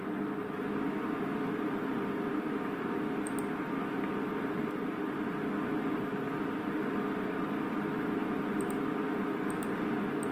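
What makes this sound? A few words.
hum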